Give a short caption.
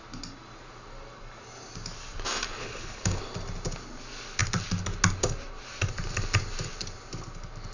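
Typing on a computer keyboard.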